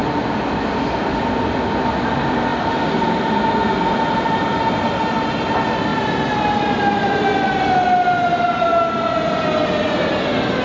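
Berlin S-Bahn class 481 electric train braking into the station with its traction motors whining. The whine holds a steady pitch for about six seconds, then falls smoothly as the train slows to a stop, over the rumble of its wheels on the rails.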